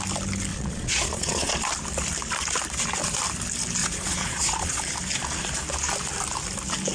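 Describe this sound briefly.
Dry gritty chunks crumbled by hand into a bucket of water: crackling, crumbling grit pouring and trickling into the water with sloshing, in repeated swells.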